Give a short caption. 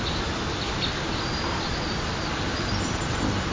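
Steady rush of flowing water under many birds chirping and whistling.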